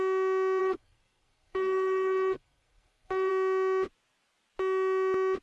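Telephone line tone through the handset: a buzzy beep repeated four times, each a little under a second long with gaps of about the same length, as a call waits to connect.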